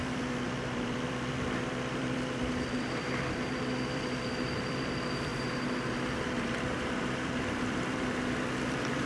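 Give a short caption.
Steady electric hum with a few held tones over an even hiss, from a Rhätische Bahn electric train standing in the station with its equipment running.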